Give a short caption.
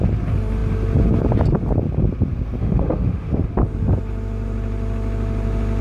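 Mini excavator's diesel engine running, with a steady hydraulic tone that comes in and drops out several times as the 4-in-1 bucket's clamshell jaw is opened and closed. Scattered knocks and clatters run through it.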